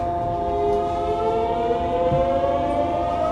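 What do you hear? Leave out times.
Mitsubishi GTO-VVVF traction inverter of a Yokohama Municipal Subway 3000A train, heard from inside the car as it pulls away.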